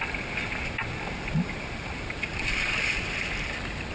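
Water moving around an inflatable river raft on a calm stretch, with one sharp knock about a second in.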